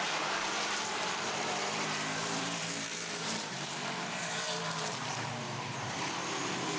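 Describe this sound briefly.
A field of super late model stock cars racing, their V8 engines running hard, the overlapping engine notes rising and falling in pitch again and again as the cars lap past.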